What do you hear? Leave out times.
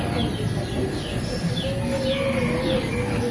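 Birds chirping in quick, repeated short falling notes throughout.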